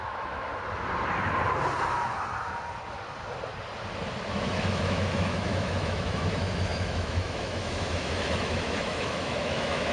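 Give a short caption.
Diesel-hauled freight train passing close by.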